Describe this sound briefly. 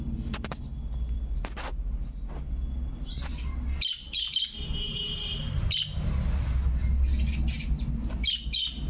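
Budgerigars chirping.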